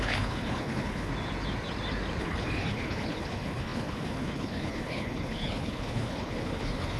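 Steady low outdoor rumble, with a few faint, short, high chirps in the middle and one sharp click near the end.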